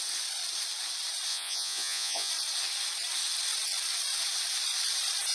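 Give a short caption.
Chicken and vegetables sizzling in an oiled frying pan as they are stir-fried with a spatula: a steady hiss that steps down in level a few times, with a few light knocks of the spatula on the pan.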